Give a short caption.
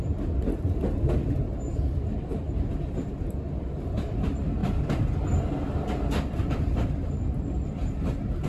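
Steam-hauled passenger train running along the line: a steady low rumble of the coaches, with the clickety-clack of the wheels over rail joints now and then.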